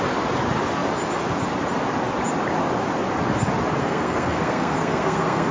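Steady outdoor background noise, with faint, very high, short bird calls dotted through it about a dozen times.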